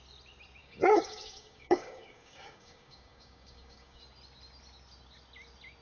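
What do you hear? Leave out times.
A dog barking.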